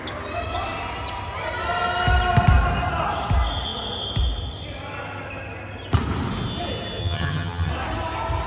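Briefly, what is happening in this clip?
Volleyball rally in a gymnasium: repeated sharp smacks of hands and arms hitting the ball, with players calling out between hits, echoing in the large hall.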